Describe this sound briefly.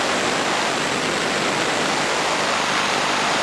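Steady static hiss from the sound channel of a weak, snowy amateur-television signal, with a faint low hum under it.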